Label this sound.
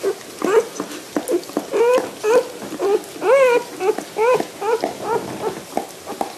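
puppy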